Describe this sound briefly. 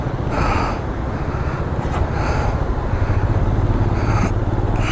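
Single-cylinder Royal Enfield Himalayan 411 engine running under way on a rough off-road track.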